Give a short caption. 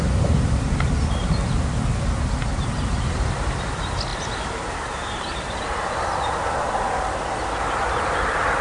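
Narrow-gauge steam train running away into the distance.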